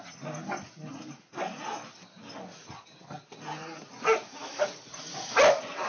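Two dogs play-fighting: low growling between a few sharp barks, the loudest barks near the end.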